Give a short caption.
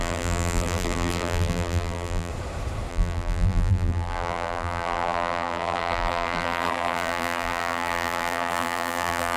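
Electric train running on the rails: wheel and track rumble with clickety-clack.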